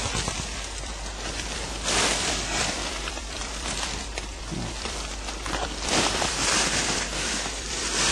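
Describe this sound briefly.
Leaves, twigs and brush rustling and snapping as people push on foot through dense forest undergrowth.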